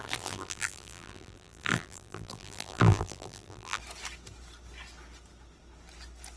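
A small leather handbag being handled and turned over, with soft rustles and two sharp knocks about a second apart, the second the louder.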